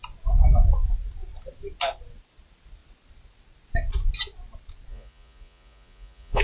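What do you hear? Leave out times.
Small plastic and metal clicks and dull bumps of hands and small tools working on a laptop's open base while refitting its Wi-Fi card. A few separate sharp clicks.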